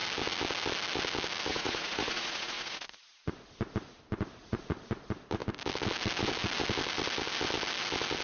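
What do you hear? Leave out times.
Fireworks going off in a dense, rapid barrage of sharp pops over continuous crackling.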